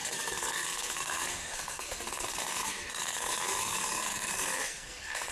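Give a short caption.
Enduro dirt bike engine revving hard under load as the bike is forced up a steep muddy bank, in three long bursts with brief drops in between, over rushing river water.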